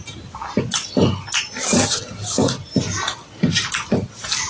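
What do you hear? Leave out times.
Close-up eating sounds: chewing and lip smacking on rice and fish curry, and fingers mixing rice on a steel plate.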